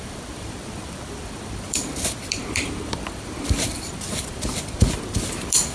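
Scattered light clicks and taps as an acrylic nail brush and tools are handled around a nail form, with a soft knock about five seconds in and the sharpest click just after.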